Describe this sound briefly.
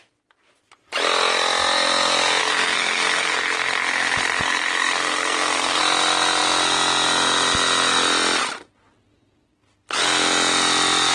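ErgoPro F6 cordless 12 V cattle clippers, their head freshly cleaned and greased, running under power.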